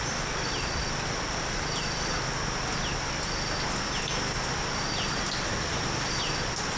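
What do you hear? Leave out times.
Night insect chorus.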